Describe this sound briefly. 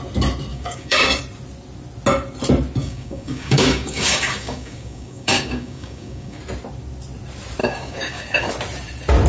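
Clam shells, dishes and cutlery being handled.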